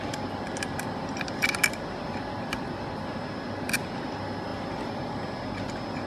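Steady room hum with a few small, sharp clicks of metal hardware: a brass hex standoff and screws being handled and fitted onto a printer circuit board. Two clicks come close together about a second in, and another about three and a half seconds in.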